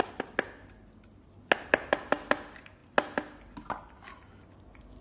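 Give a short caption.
Cats eating wet food out of stainless steel bowls.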